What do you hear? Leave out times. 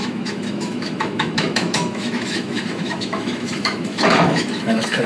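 Metal whisk scraping and clicking against a nonstick frying pan, stirring a thick butter-and-flour roux as it cooks. There is a steady patter of small clicks.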